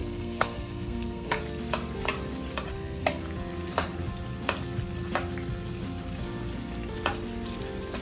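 Sliced onions sizzling steadily in hot sunflower oil in a stainless steel kadhai, being sautéed until translucent. A perforated metal spoon stirs them, and irregular sharp clinks of the spoon against the steel pan stand out above the sizzle.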